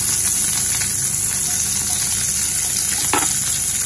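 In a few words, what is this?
frying butter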